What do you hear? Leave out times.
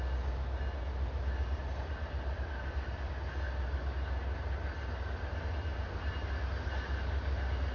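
Diesel freight locomotives approaching at low speed: a heavy, steady engine rumble under a high whine and squeal.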